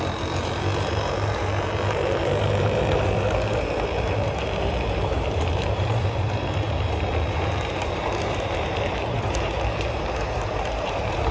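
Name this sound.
vehicle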